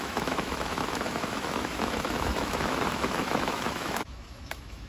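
Steady rain falling on trees and grass, an even hiss that cuts off suddenly about four seconds in.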